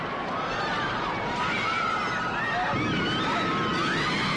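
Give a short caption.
Film soundtrack of a large explosion and a long, dense rumbling roar of fire.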